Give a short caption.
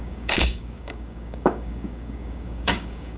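Plastic VEX Robotics toy catapult's thumb-crank ratchet clicking in quick runs as the torsion arm is wound back against its rubber bands.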